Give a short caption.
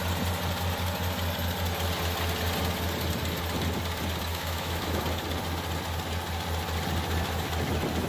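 Kubota rice combine harvester running steadily as it cuts rice: a loud, even, low engine hum.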